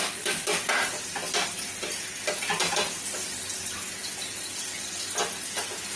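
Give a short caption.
Hand dishwashing at a kitchen sink: tap water runs steadily into the sink while plates and bowls clink and clatter against each other in several short bursts.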